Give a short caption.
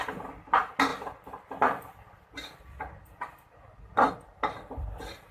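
A metal spoon scraping and clinking against the inside of a metal pressure cooker as a thick onion-tomato masala is stirred and sautéed, in irregular strokes with a few sharper knocks.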